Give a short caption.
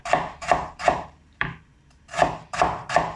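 Chinese cleaver slicing a white radish on a wooden cutting board.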